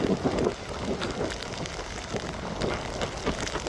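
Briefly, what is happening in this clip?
Hurricane wind and rain buffeting the microphone in uneven gusts over choppy, wind-driven surge water.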